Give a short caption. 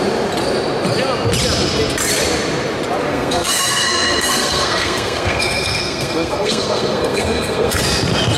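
Echoing large-hall ambience: scattered sharp knocks and ringing metallic clanks, with distant voices.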